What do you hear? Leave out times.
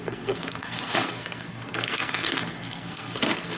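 Tissue paper crinkling and rustling as a leather bucket bag and its strap are handled in their packaging box, in irregular short bursts.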